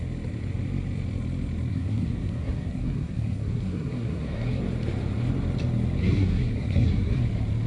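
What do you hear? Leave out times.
Inline-four motorcycle engine running at low speed and idling as the bike rolls in.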